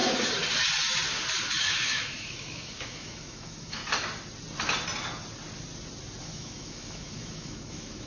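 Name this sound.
bike motor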